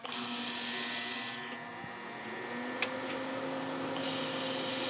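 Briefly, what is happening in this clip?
Handheld laser welder at work on carbon steel, melting a stripped E6013 electrode core into the joint.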